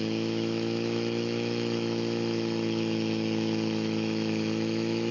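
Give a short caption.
Portable fire pump's engine running at full throttle, holding steady high revs while it drives water through the hoses to the spraying jets.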